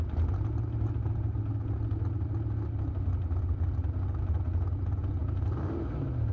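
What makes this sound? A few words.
car engine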